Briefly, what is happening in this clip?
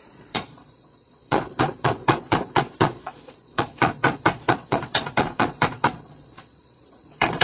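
A kitchen knife chopping rapidly on a wooden chopping block, mincing garlic or shallots and herbs.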